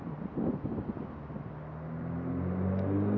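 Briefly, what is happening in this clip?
Street traffic passing through an intersection.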